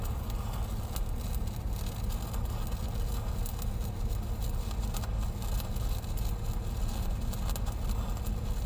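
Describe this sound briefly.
Stick-welding arc running steadily on a large steel pipe joint, a continuous crackling hiss.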